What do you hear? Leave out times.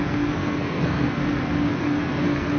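Conveyorised photo-etching and stripping machine running: a steady machine hum with one strong low tone over a haze of running noise.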